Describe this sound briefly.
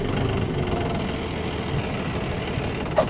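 John Deere 5310 tractor's three-cylinder diesel engine running steadily, driving the hydraulics while the reversible plough is turned over.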